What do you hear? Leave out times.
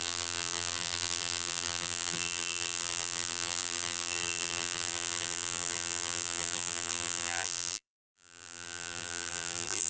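Maggi-noodle-coated potato fingers deep-frying in hot oil over a low flame: a steady sizzle.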